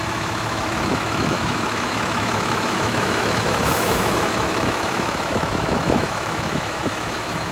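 Diesel engine of an International 4300 bucket truck idling steadily with the PTO engaged. A short hiss sounds about three and a half seconds in.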